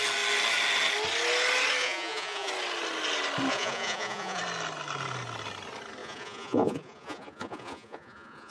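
Angle grinder with a thin cutting disc cutting sheet steel of the car's chassis member. About one and a half seconds in it is let off and the disc spins down, its pitch falling steadily over about four seconds. A single sharp knock comes about six and a half seconds in, then a few faint clicks.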